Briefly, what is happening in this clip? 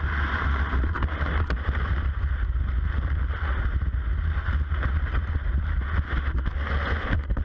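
Cross-country ski gliding in a classic track, heard through a camera mounted on the ski: a steady scraping hiss with a constant low rumble of vibration and wind on the camera housing.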